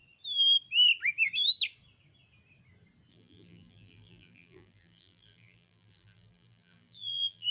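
Oriental magpie-robin singing: two short whistled phrases about six seconds apart, each with a few notes sliding down and then quick rising sweeps.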